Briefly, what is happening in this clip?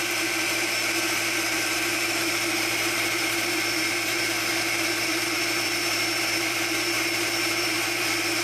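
Ninja Professional Plus Kitchen System blender running loud and steady on its AutoiQ Dough program, its blade working butter, sugar and egg into cookie dough.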